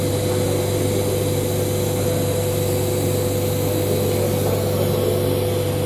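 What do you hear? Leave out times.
Steady low electrical hum with a constant higher tone and a faint hiss, unchanging throughout.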